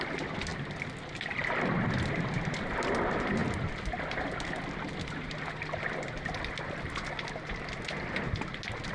Arseniou, Kerkira, Greece - Water
Recording with composer Elias Anstasiou